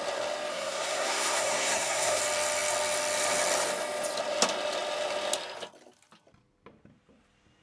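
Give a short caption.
Drill press running, its bit boring large holes through plywood. The cutting gets louder in stretches.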